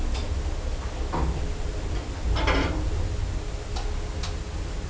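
Sabiem traction lift heard from inside the car as it travels down: a steady low rumble from the drive, with clicks about once a second, the loudest about two seconds in.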